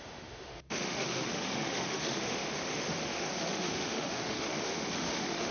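Storm wind buffeting the microphone. About half a second in there is an abrupt cut to a louder, steady rushing roar of a storm or flood.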